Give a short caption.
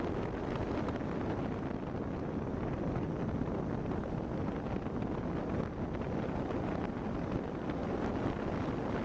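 Steady, loud wind rushing over the microphone in an open-cockpit track car driven fast on a circuit, with the car's engine and road noise blended underneath.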